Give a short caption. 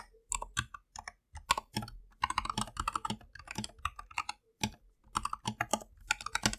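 Typing on a Lofree 1% transparent 68-key mechanical keyboard.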